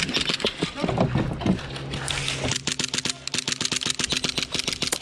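Airsoft Glock 17 pistol firing: a few scattered sharp shots in the first two seconds, then a fast string of shots, about five or six a second, through the second half, over a low steady hum.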